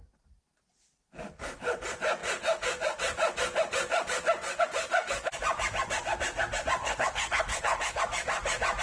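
Hacksaw cutting through the wooden bow tip of a model boat in quick, even back-and-forth strokes. It starts about a second in and stops near the end as the broken tip comes off.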